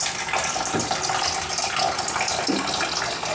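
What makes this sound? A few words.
water tap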